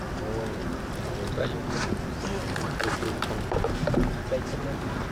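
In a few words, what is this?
monkey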